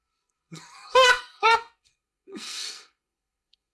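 A man laughing: two short voiced bursts about a second in, then a breathy exhale about a second later.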